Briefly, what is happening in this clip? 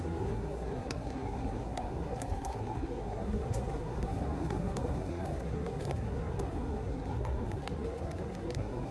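Snowstorm wind blowing as a steady low rumble.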